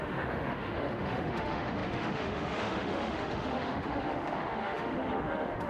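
Jet noise from BAE Systems Hawk display jets with Adour turbofans flying past, a steady loud rush that cuts off suddenly near the end.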